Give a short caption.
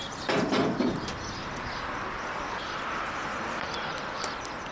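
A wooden spoon stirring a simmering pot of lamb and chickpea stew.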